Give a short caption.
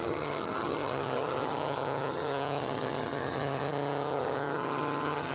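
Drag car's engine revved for a burnout: the revs wander briefly.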